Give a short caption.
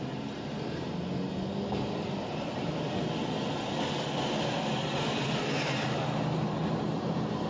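Car engine hum and road noise heard from inside the cabin, growing gradually louder as the car picks up speed along the street.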